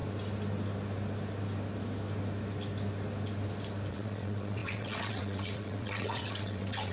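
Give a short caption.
Water splashing and dripping as a small dog is rubbed down by hand in a sink of water.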